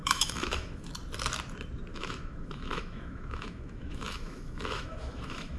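A person biting into and chewing a crisp chip topped with crab dip, with irregular crunches about two or three times a second.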